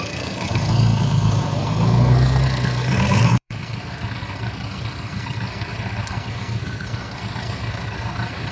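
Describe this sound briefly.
Heavy diesel engines of earthmoving machines running.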